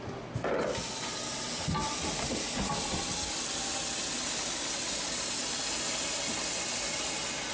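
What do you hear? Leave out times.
Tap water pouring into a hot frying pan in a stainless steel sink, which sets off a steady hiss of sizzling steam.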